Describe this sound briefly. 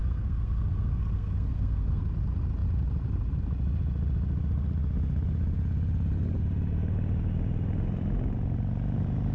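Harley-Davidson motorcycle's V-twin engine running under way, heard from the bike itself. Its pitch rises and falls several times as the throttle and gears change.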